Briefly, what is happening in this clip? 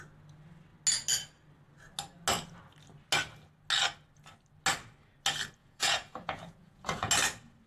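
A steel spoon clinks and scrapes repeatedly against a stainless steel frying pan as diced chicken is stirred in a little oil.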